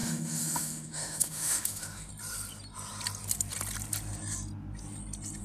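Hands digging into wet mud in a flooded paddy-field hole: soft crunching and squelching with a few sharp clicks, over a faint low steady hum.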